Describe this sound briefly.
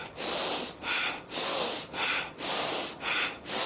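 Forceful breathing through the nose in slow Bhastrika pranayama (bellows breath).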